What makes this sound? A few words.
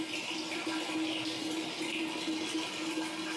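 pouring water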